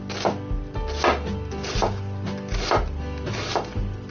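Chef's knife dicing an onion on a wooden cutting board: five sharp chops, a bit under one a second, each blade striking through the onion onto the board.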